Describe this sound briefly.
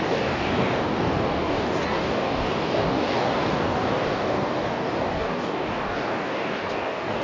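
Steady, continuous wash of ocean surf.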